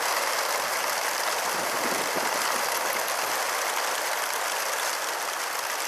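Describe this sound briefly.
Wings of a large flock of racing pigeons flapping and clapping as they burst out of a transport truck's crates at a release.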